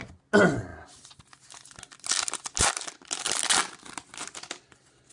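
Trading-card pack wrapper being torn open and crinkled by hand, in several loud crackling bursts from about one and a half to four and a half seconds in, with a sharp click in the middle. A short, loud sound falling in pitch comes just under half a second in.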